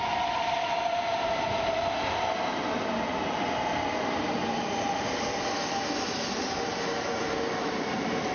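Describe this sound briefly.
A coupled E2 series and E3 series Shinkansen train running past close by as it slows into the station, with steady rolling noise. Several whining tones fall slowly in pitch as the train brakes.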